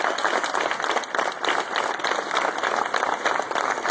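Large audience applauding: many hands clapping at once in a dense, steady patter.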